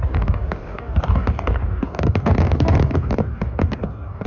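Fireworks going off: a rapid, irregular string of bangs and crackles over a low rumble, densest about two to three seconds in.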